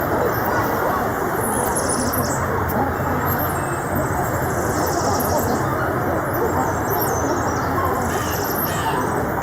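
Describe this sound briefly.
Wild birds chirping and singing on and off over a steady low background hiss.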